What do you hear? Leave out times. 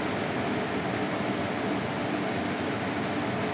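Steady rain falling and splashing on a wet street and roofs, an even, unbroken hiss.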